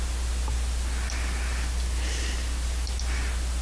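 A few faint computer mouse clicks as a slider is grabbed and released on screen, over a steady low electrical hum.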